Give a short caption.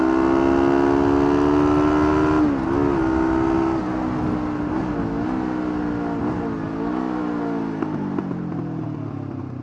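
Honda CB500 motorcycle engine heard from the rider's seat, pulling up through the gears.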